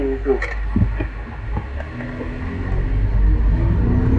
Soundscapes > Urban
Car driving, car say hello in portuguese and close windows.